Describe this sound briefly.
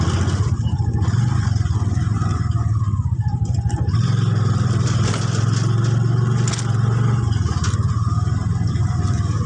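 Motorcycle engine running while riding along a street; its low steady hum rises and falls with the throttle a few times, with a few sharp clicks.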